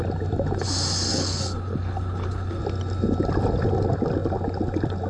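Scuba diver breathing through a regulator underwater: a short hiss of inhaling about half a second in, exhaled bubbles gurgling in the middle, and the next inhale starting at the end, over a steady low hum.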